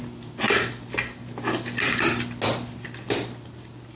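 A small toy fire truck clicking and knocking against a plastic high-chair tray as it is handled: several short, irregular knocks, the loudest about two seconds in.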